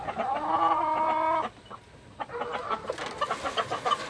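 Hens clucking: a drawn-out, wavering call for the first second and a half, a brief pause, then a run of short, quick clucks.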